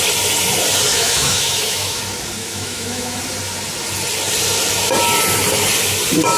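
Chopped bottle gourd sizzling in hot oil in a steel pot, with a steady hiss. A metal spoon clinks against the pot twice near the end, each clink ringing briefly.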